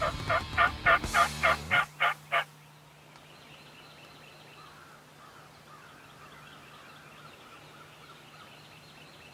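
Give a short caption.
Wild turkey gobblers gobbling.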